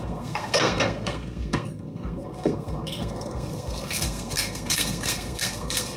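Kitchen utensils knocking and clinking against pots and dishes while cooking: one sharp knock about a second in, then a run of quick taps, about three a second, in the second half.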